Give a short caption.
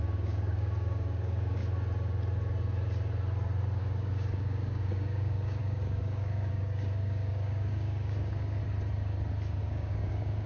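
Side-by-side UTV engine running steadily as it drives slowly along a gravel trail, a constant low drone.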